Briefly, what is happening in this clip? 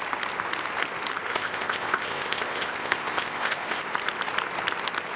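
Audience in a large hall applauding.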